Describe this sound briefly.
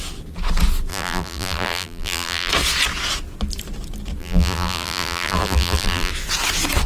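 Glossy magazine pages being turned, bent and smoothed flat by hand close to the microphone: irregular crisp crackles, swishes and snaps of stiff coated paper.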